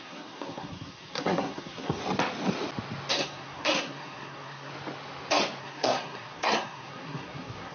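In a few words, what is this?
wooden block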